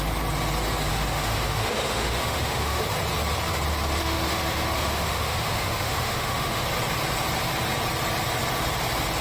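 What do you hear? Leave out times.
Scania R tractor unit's Euro 6 diesel engine idling steadily.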